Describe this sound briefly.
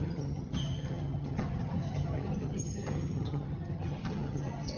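Basketball being dribbled and bouncing on a wooden gym floor, with sharp repeated thuds, short high sneaker squeaks and indistinct voices calling.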